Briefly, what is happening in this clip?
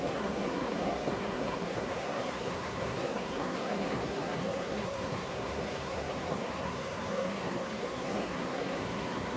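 Steady rush of running water, an even splashing hiss that holds at the same level throughout.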